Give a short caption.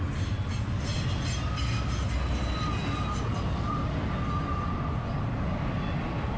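Double-stack intermodal container cars rolling past close by: a loud, steady rumble of steel wheels on rail, with a thin, wavering wheel squeal riding above it.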